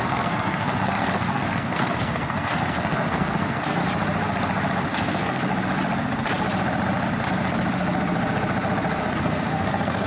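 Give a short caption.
Two vintage single-cylinder hot-bulb tractor engines, a Lanz Bulldog-type and an Ursus, running hard under load as the tractors pull against each other, with a fast, steady stream of exhaust pulses.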